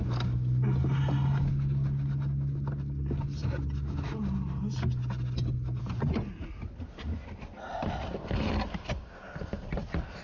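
A steady low hum that stops abruptly about two-thirds of the way through, followed by scattered clicks and rustles of hands handling plastic parts under a truck dashboard.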